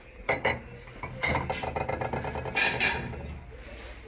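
Ceramic dishes being handled and set down on a wooden cabinet: a few light taps, then one sharp clink about one and a half seconds in that rings briefly, and a short scrape near three seconds.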